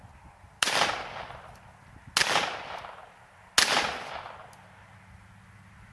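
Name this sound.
pistol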